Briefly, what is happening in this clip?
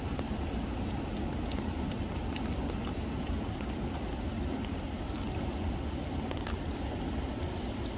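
Steady rain pattering on wet leaves, with scattered drop ticks, over the low, even rush of river water running over rocks.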